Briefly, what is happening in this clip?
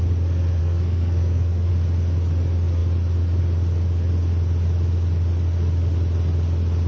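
Mooney single-engine piston aircraft in cruise, its engine and propeller making a loud, low, steady drone heard inside the cockpit.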